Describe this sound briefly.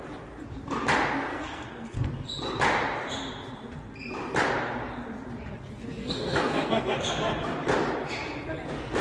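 A squash rally.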